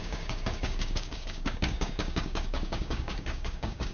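Stiff bristle brush tapping paint onto a stretched canvas: a quick, uneven run of short dry taps, several a second.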